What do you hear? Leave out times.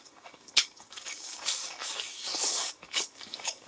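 Close-miked chewing of sauce-dipped fried chicken.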